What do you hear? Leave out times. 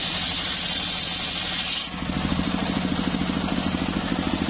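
Homemade circular sawmill running steadily, its blade ripping lengthwise through a log with a high sawing hiss over the machine drone.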